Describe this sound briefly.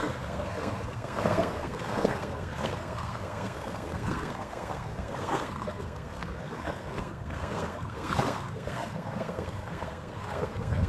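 Wind buffeting the microphone over water washing, with a few brief louder swells.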